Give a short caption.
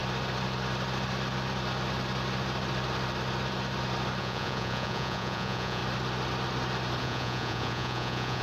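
A boat's engine running steadily at an unchanging low pitch.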